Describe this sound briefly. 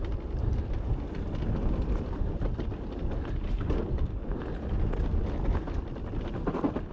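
Mountain bike riding down a rough trail: wind buffeting the microphone over a steady rumble of tyres on the ground, with frequent clatters and knocks from the bike.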